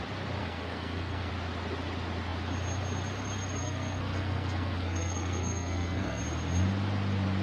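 Suzuki Jimny JB23's 660 cc three-cylinder turbo engine running at low revs as it crawls over creek-bed boulders, the revs rising about six seconds in, with a steady rush of water underneath.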